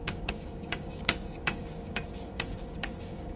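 Chalk writing a word on a chalkboard: faint, sharp taps of the chalk on the board, about two or three a second, over a faint steady hum.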